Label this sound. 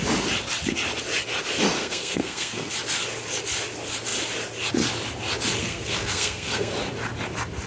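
pig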